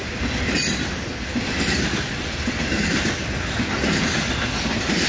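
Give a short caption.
Intermodal freight train of double-stack container well cars and trailer flatcars rolling past: a steady rumble of steel wheels on the rails, with recurring clicks as the wheels pass.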